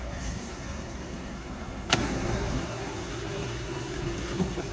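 A switch clicks about two seconds in and a 12-volt bilge pump starts, running with a steady hum as it pumps water out of the kayak's hull through a side drain valve. A low steady rumble runs underneath.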